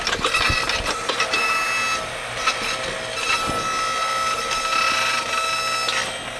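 Electric motor driving the hydraulic pump of a homebuilt backhoe, running with a steady whine as the arm and bucket are worked, with scattered knocks and scrapes as the bucket cuts into soil.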